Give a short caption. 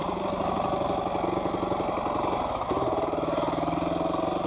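Yamaha WR250F dirt bike's 250 cc four-stroke single-cylinder engine running, revving up and down over and over as it picks its way over rocks at low speed.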